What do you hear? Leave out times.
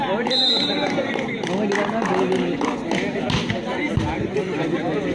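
Crowd voices and shouting at an outdoor volleyball match, with a few sharp smacks of the volleyball being hit during a rally.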